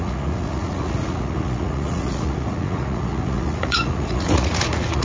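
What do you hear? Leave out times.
Hand-held pearl setting machine clicking as it presses pearl studs into lace.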